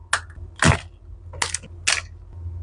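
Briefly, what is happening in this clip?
About six sharp, irregular clicks and knocks from kitchen items being handled: a ceramic bowl of chopped chocolate and a plastic cup. A faint low hum runs beneath.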